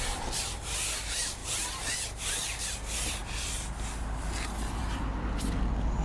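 Carbon fishing pole being shipped back hand over hand while playing a hooked fish, its sections sliding and rubbing in repeated scraping strokes over a low rumble.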